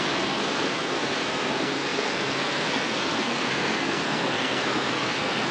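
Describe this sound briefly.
Steady rushing of surf breaking along a sandy beach, an even hiss with no single wave standing out.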